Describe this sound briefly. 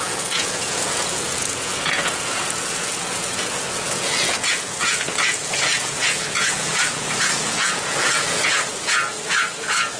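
Seafood egg noodles sizzling and frying in a hot wok.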